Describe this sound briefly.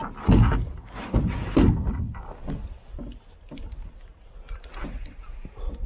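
Fishing reel being wound and tackle handled in a canoe while a trout is played on the line: a run of small clicks and rattles.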